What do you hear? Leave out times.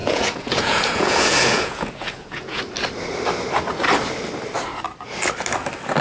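Large cardboard box being handled and opened: flaps and panels scraping and knocking.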